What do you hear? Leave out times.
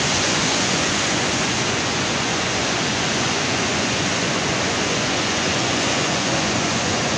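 Steady rushing of the flooded Swat River in full spate.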